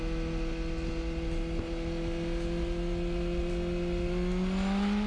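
A loud, steady machine hum with a clear pitch that rises slightly near the end and then cuts off abruptly.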